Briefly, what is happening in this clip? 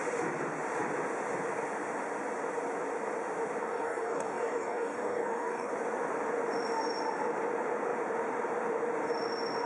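DR Class 23.10/35.10 steam locomotive moving slowly, with a loud steady hiss of steam escaping low around its cylinders.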